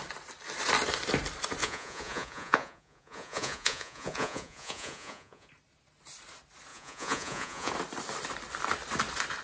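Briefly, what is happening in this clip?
Paper towel roll crinkling and tearing as a cat claws and grapples with it. The sound comes in bouts of rustling with sharp clicks, broken by near-quiet pauses.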